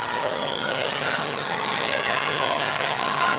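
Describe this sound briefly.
Live sound of a basketball game in a large echoing gym: a ball bouncing on the hardwood, sneaker squeaks, and players and spectators calling and chatting.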